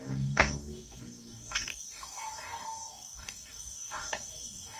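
Crickets chirring steadily in a high continuous trill, with a few sharp clicks and taps over it, the loudest about half a second in.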